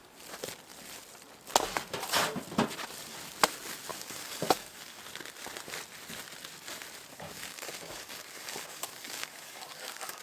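Stiff white bag crinkling and rustling as it is handled and something is lifted out of it. A few sharp cracks, from branches being snapped, come in the first five seconds.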